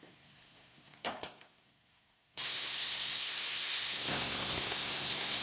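Onions and ginger sizzling softly in butter, with a couple of spoon scrapes on the pan. About two and a half seconds in, a loud, steady hiss starts suddenly: steam venting from an aluminium pressure cooker's weight valve.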